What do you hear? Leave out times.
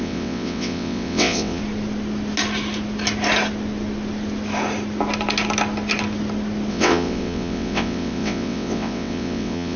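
Small steel parts clicking and knocking against a steel machine table and vise as they are handled, over a steady low hum.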